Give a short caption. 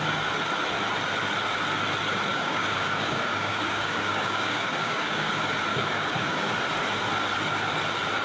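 Spinning frame running steadily, a dense, unchanging mechanical hum of its spindles and rollers with a constant high whine over it.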